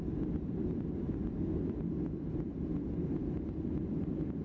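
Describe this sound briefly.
Steady, deep engine and rolling noise inside the cabin of a Boeing 737-800 during its takeoff roll, with the CFM56 turbofans at takeoff power.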